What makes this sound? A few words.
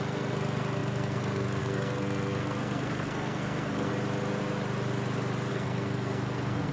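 lawn mower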